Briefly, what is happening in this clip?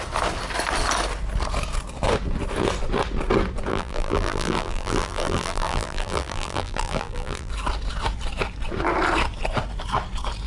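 Thin pieces of frosty pink ice being bitten and chewed, a dense run of sharp crunches and cracks of breaking ice.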